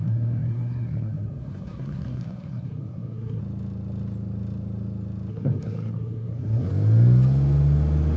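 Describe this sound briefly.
Car engine and road noise while driving.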